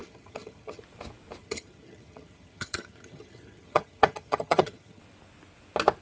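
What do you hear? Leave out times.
Hand screwdriver backing out the small screws of a battery clamp: irregular light clicks and ticks as the screwdriver turns and reseats.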